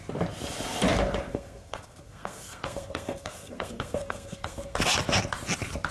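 Chalk writing on a blackboard: a run of short sharp taps and scrapes as letters are chalked, with one louder knock about half a second in.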